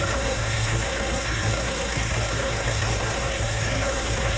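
The Fisher 30 Northeaster motorsailer's inboard marine engine running steadily, loud and close.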